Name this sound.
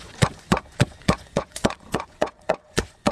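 knife chopping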